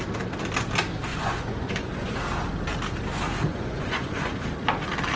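Scissors cutting pattern paper: faint, irregular snips and clicks of the blades, with the paper rustling as it is turned.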